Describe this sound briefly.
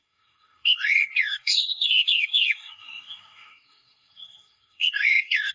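Oriental magpie-robin singing.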